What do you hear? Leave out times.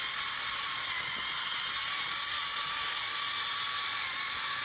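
Small electric drive motor and gearbox of a homemade RC model tractor whirring steadily as it pulls a leveling blade through sand, with a few faint clicks.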